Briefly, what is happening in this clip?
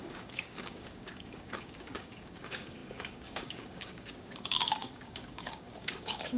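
Close-up chewing and crunching of food eaten by hand.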